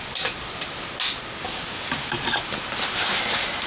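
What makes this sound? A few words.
lamp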